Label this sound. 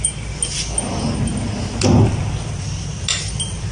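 ladle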